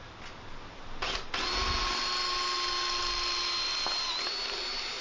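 Cordless drill pulsed briefly, then run steadily for about four seconds, turning a bolt on a motorcycle headlight bracket, and stopped abruptly.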